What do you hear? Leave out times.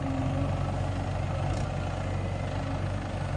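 Mahindra 575 DI tractor's four-cylinder diesel engine running steadily.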